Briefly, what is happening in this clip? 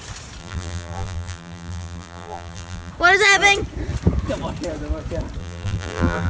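Irregular thuds of feet and bodies moving on a trampoline mat as people grapple.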